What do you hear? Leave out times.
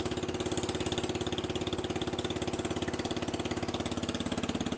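Engine of a water pump draining a fish pond, running steadily.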